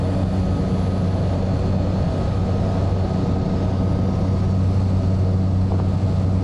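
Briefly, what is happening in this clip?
A light aircraft's engine and propeller drone steadily inside the cabin as the plane climbs after takeoff: a loud, even, low hum with steady tones over it.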